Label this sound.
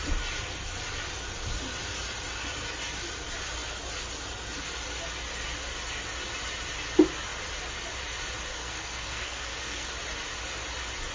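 running tap water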